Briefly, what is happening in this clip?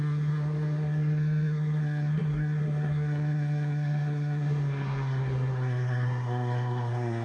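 Tohatsu 25 outboard motor running.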